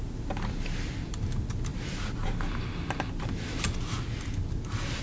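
Scattered, irregular clicks of a computer mouse and keyboard, with short soft hissy sounds between them, over a low steady hum.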